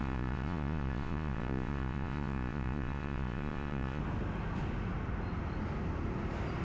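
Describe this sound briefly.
Steady rumble of a car driving, heard through a dash cam.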